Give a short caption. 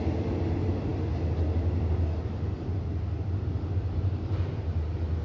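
Thai State Railway passenger coaches rolling along the track as the train pulls away from the station: a steady low rumble.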